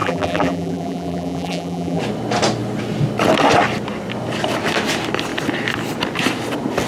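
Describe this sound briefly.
Kitchen handling noises: scattered knocks and clicks.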